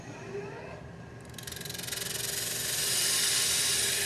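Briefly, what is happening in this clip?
Turning gouge cutting into a blank spinning on a wood lathe.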